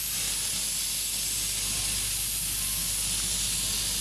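Steam locomotive no. 850 hissing loudly and steadily as steam escapes around its cylinders.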